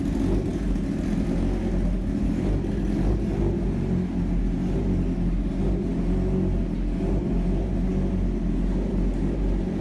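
Several superbike engines idling together inside a garage, a loud, steady low engine sound with no revving.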